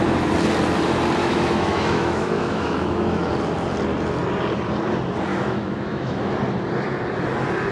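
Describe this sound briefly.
Engines of a pack of hobby stock race cars running hard around a dirt oval, loud throughout, their pitch wavering as the cars circle.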